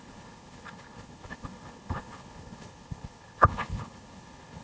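Handling noise: a few light knocks and clicks from gear being moved by hand, the loudest about three and a half seconds in.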